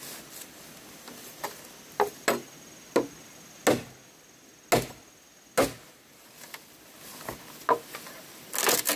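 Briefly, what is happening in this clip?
Machete chopping green bamboo poles.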